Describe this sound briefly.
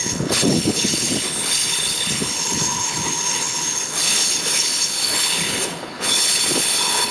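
Passenger train's wheels squealing as it rolls through the station tracks: several high-pitched squeals that come and go.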